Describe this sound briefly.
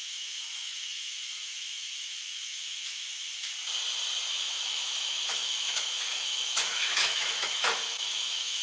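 Small stovetop pressure cooker hissing steam steadily from its valve as it cooks at pressure.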